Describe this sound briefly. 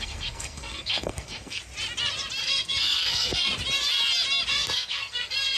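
A mixed aviary flock of small finches and canaries chirping and twittering, with wings fluttering as birds fly between perches.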